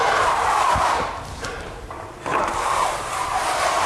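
Steel plastering trowel scraping over wet skim plaster on a ceiling: two smoothing strokes, the second starting about two and a half seconds in.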